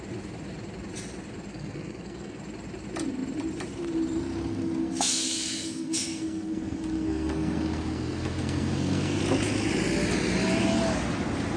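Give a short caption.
Merseyrail electric train pulling away.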